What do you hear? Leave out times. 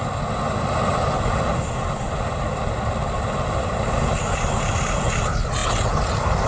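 Propane weed burner rigged as a flamethrower, its flame burning with a steady rushing noise, fed liquid propane from an upturned tank.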